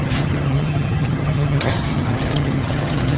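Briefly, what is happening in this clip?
Plastic crinkling and rustling in irregular bursts as a sweatshirt in a clear plastic bag is slid into a plastic poly mailer and smoothed flat, over a steady low hum.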